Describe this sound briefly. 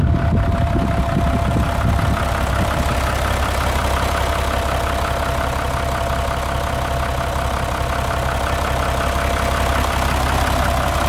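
Mitsubishi 6D15 inline-six turbo diesel idling steadily in a bus.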